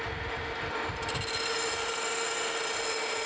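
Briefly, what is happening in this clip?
Metal lathe boring out a bronze bushing blank with a boring bar, over the steady whine of the lathe.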